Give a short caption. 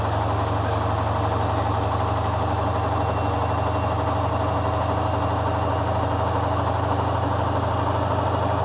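Hoover Dynamic front-loading washing machine spinning: a steady low hum under a thin high motor whine that rises slowly and evenly as the drum gathers speed.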